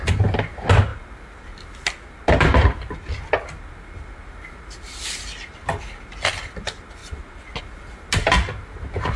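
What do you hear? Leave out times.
Stampin' Cut & Emboss die-cutting machine being hand-cranked, its cutting plates passing through the rollers with a series of irregular clicks and clunks.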